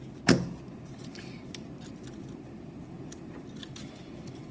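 A single sharp knock on the tabletop about half a second in, then faint light ticks and rustles of card being handled and pressed together while gluing.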